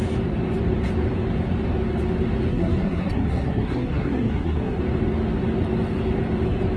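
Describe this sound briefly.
A steady mechanical hum with two constant tones, like a fan or appliance running.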